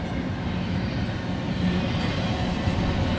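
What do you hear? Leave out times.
Double-stack intermodal freight train rolling steadily past, its well cars' steel wheels clicking over the rail joints in a continuous clatter.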